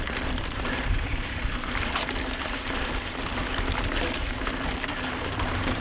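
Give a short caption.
2016 Giant Trance 2 mountain bike rolling along a dry dirt trail: tyres on dirt and loose stones with many small clicks and rattles, under steady wind noise on the microphone.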